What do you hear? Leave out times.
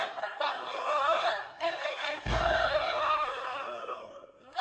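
A group of dancers in a huddle chanting and shouting together as a team rallying cheer. Several short calls lead into one long held shout.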